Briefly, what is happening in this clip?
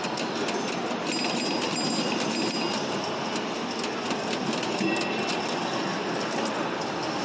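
Antique pinball machine in play: continuous clattering and rattling, full of sharp clicks and a few short bell-like dings.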